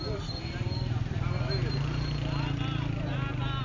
Tehran Province, Tehran, Khordad، Iran - near Grand Bazaar
busy street close to main entrance of Grand Bazaar
19 February 2019, 15:26